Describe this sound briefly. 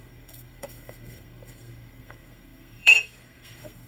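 Semogue 620 boar-bristle shaving brush working lather over the face and beard: a run of soft, quick bristle scratches and ticks.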